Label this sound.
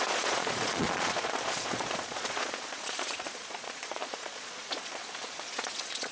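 rain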